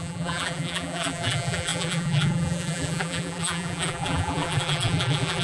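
Toyota Rush engine idling with a steady low hum, with scattered clicks and taps from hands and tools working on the engine. The idle is still rough: the shaking at idle has not been cured yet.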